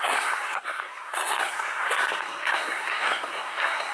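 Footsteps crunching on loose gravel at a steady walking pace, about two steps a second.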